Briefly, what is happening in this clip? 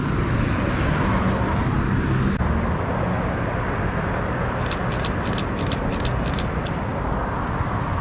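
City street traffic: passing cars swelling and fading over a steady low rumble.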